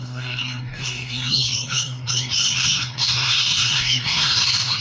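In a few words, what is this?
lorikeet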